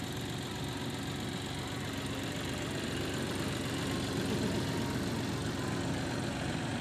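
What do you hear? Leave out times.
John Deere tractor's diesel engine running steadily at close range.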